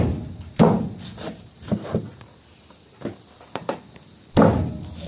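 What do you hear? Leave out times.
A large knife chopping chicken meat and bone on a wooden board. There are a few hard chops at irregular intervals, with lighter knocks in between.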